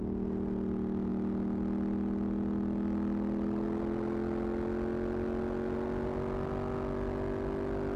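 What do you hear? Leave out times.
Suzuki SV650S's 90-degree V-twin engine under way, its pitch rising gradually as the bike gathers speed.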